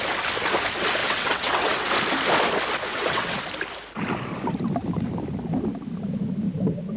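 Heavy splashing and churning water, cutting off suddenly about four seconds in to muffled underwater bubbling and gurgling as the armoured soldiers sink.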